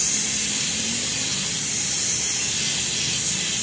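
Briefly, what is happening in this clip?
Handheld angle grinder with an abrasive disc grinding rust and old paint off a steel part of a hydraulic jack: a steady, high grinding hiss whose level shifts as the disc is worked over the metal.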